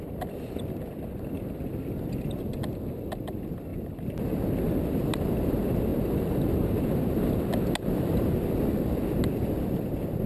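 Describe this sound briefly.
Mountain bike descending a rough dirt trail at speed: wind buffeting on the camera microphone and the rumble of tyres over the ground, with frequent sharp clicks and knocks from the bike rattling over bumps.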